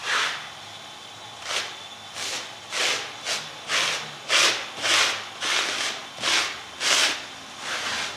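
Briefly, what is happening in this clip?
Plastic dough scraper dragged over a flour-dusted cloth-covered table, gathering leftover flour.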